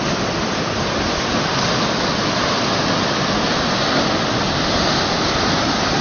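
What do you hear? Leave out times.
Sea surf washing onto the shore: a steady rushing hiss that swells a few times, with no distinct impacts.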